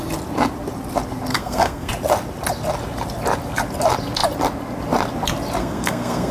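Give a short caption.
Close-up chewing and biting: a person eating raw mudskipper sashimi wrapped in fresh leaves, with many small wet crunches and mouth clicks.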